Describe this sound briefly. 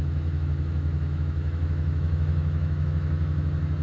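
The ultralight's Rotax 582 two-stroke engine driving a three-blade Warp Drive propeller in low flight.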